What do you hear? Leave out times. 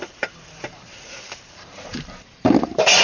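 A knife cutting through a crisp apple with a few sharp clicks.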